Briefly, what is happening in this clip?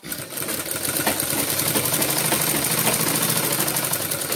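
Sewing machine running steadily as it stitches a side seam through white cotton apron fabric.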